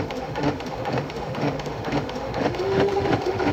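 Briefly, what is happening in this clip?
A small machine clicking in a steady rhythm over a hum.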